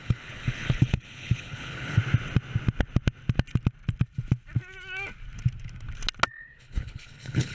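Wind rushing over a helmet-mounted camera's microphone on a fast ski run. The skis clatter and scrape over hard, bumpy snow in a rapid, uneven run of knocks.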